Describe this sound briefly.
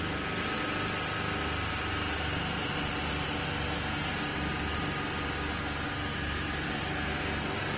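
A Sunseeker Portofino 34 motor cruiser's engines running steadily at speed, with the rush of water churning in the wake.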